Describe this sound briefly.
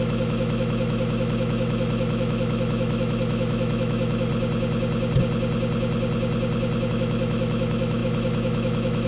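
Emulated floppy disk drive running with a faint steady hum.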